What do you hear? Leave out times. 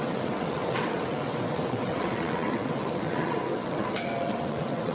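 Bread slices deep-frying in a large kadai of hot oil: a steady sizzle.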